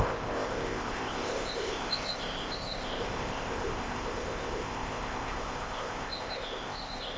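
A bird's low, hoot-like cooing note repeated about twice a second, each note rising and falling slightly in pitch, with short high chirps of other birds above it.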